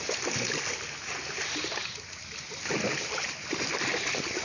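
Water splashing irregularly as fish thrash and leap inside a net being hauled into the shallows, with clusters of splashes about half a second in and again around three and four seconds in.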